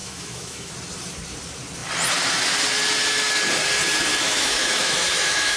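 Hand-held electric drain-cleaning machine switched on about two seconds in: its motor spins up with a rising whine, then runs steadily with a loud hiss, turning the cable inside a kitchen sink drain that is caked solid at an elbow fitting.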